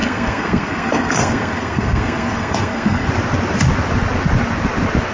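Steel bar clamps being adjusted and tightened by hand, giving a few sharp metallic clicks and clinks, the loudest about a second in, over a steady low background noise.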